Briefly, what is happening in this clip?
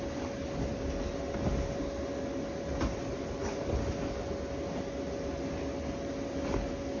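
Bounce house's electric blower fan running with a steady hum, with a few short thumps.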